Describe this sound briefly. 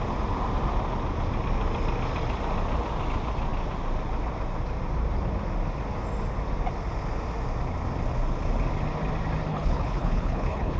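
Steady engine and road noise of a car moving slowly through city traffic.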